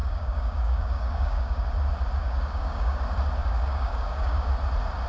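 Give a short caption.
A car driving on a paved road: steady low road and engine noise, even throughout with no distinct events.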